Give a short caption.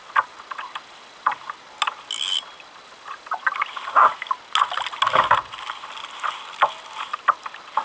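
Water splashing and lapping around a plastic sit-on-top kayak, with many irregular sharp knocks and clicks of the paddle and fishing gear against the hull.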